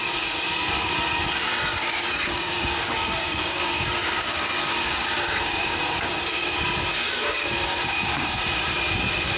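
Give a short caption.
Band saw running and cutting wooden blocks, a steady motor and blade noise with a few sharp knocks.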